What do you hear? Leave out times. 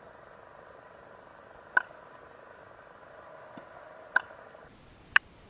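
Mangrove whipray clicking underwater.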